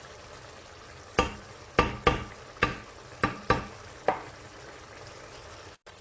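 Tomato and onion sauce bubbling and sizzling in a frying pan as it boils. A wooden spoon knocks sharply against the pan about seven times while it is stirred, starting about a second in.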